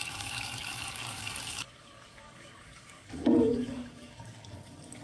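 Water spraying from a pull-down kitchen faucet sprayer into a cup as a steady hiss, shut off abruptly about two seconds in. About a second and a half later comes one brief, louder sound with a low tone that fades within a second.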